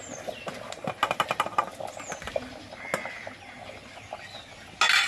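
Metal spatula knocking and scraping cold rice off a steel bowl into a pot of boiling rice. A quick run of ticks comes about half a second in, and a short, louder metal scrape comes near the end.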